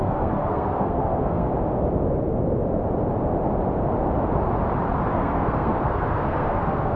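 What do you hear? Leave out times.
Dark ambient noise drone.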